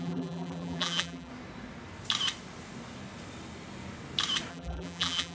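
Smartphone camera shutter sounds from an iPhone 6 and an Asus Zenfone 3 taking photos side by side. There are four short double clicks, spread over about five seconds, over a faint room hum.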